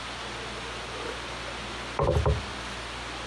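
A man gulping beer from a glass: three quick swallows close together, about two seconds in.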